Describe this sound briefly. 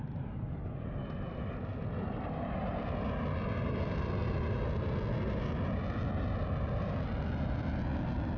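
Lockheed Martin F-35 Lightning II fighter jet flying over, its single F135 turbofan engine roaring.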